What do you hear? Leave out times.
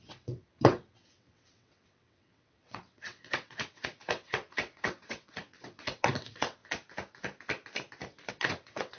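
Work Your Light oracle cards being shuffled by hand.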